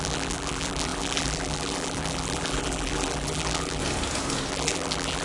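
Steady rain falling, with a patter of many small drops.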